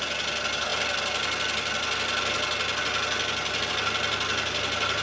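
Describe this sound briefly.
Scroll saw running steadily, its reciprocating blade cutting through a small block.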